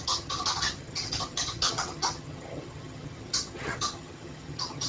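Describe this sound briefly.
Beagle foraging in a fleece snuffle mat and crunching its food.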